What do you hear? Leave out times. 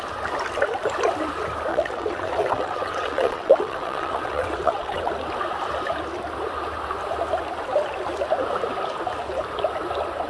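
River water gurgling and lapping against the hull of a drifting boat.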